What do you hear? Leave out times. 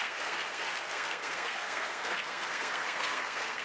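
Audience applauding: a steady, dense spread of clapping hands.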